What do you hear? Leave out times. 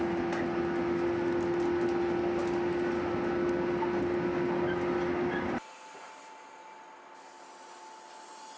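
JNR 115-series electric train running, heard from inside the car: MT54 traction motors humming with a steady pitch over the wheel and rail noise.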